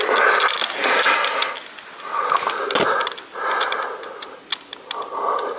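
Camera handling noise as it is moved down beside the bike: irregular rustling and scraping with a few sharp clicks, the loudest click about two and a half seconds in.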